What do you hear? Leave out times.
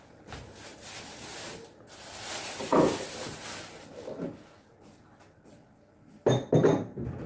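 Kitchen handling sounds: scattered knocks and clinks of dishes and cutlery.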